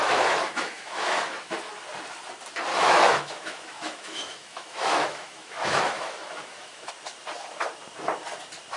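A freshly sawn shagbark hickory board dragged and slid across the cut face of the log, wood scraping on wood in several long swishes, followed by a few light knocks and clicks as it is lifted off.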